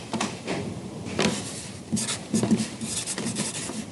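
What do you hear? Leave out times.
Pencil writing on paper: quick scratchy strokes in runs with short pauses between them.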